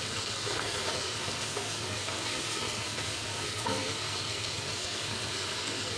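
Semolina golgappa puris deep-frying in hot oil in a kadhai on a low flame: a steady gentle sizzle. A light knock of the wooden spatula against the pan comes about three and a half seconds in.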